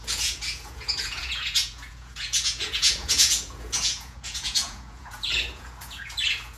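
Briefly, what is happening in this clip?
Budgerigars chirping and chattering in many short bursts of high calls.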